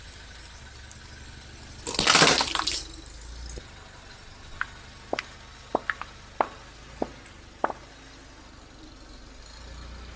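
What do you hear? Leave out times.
Car tyre rolling over and crushing a hard plastic toy: a quick run of clicks.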